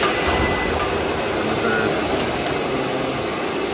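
Automatic solar cell stringing and layup machine running: a steady mechanical hum with a light click about a second in.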